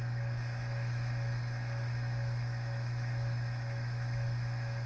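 Hilmor HVAC vacuum pump running steadily on fresh oil with a low, even hum and a faint higher tone above it, evacuating a system at deep vacuum, near 50 microns and still short of its rated 25 microns.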